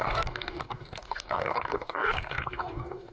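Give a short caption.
Water gurgling and sloshing, broken all through by irregular knocks and clatter.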